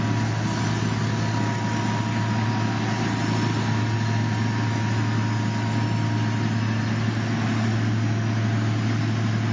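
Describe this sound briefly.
Heavy diesel road-construction machinery running steadily.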